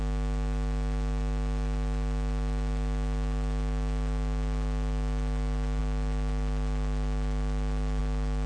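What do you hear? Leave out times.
Steady electrical mains hum: a low buzz with a stack of overtones and a faint hiss, unchanging, with no other sound.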